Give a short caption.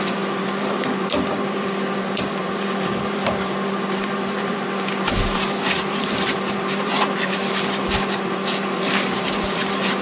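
A 5/8-inch, 18-thread hand tap turned by a tap wrench, cutting threads in a hole in an engine's crankshaft end.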